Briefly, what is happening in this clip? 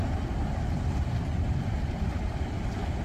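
Sea waves washing against the breakwater rocks: a steady rush of surf with a deep rumble underneath.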